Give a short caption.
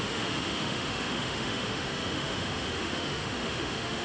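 Steady rushing wind noise.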